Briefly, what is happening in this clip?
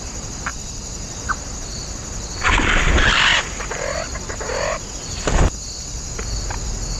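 Eurasian jay feeding at a seed dish: a handful of short scuffs and knocks of the bird moving and pecking on the dish.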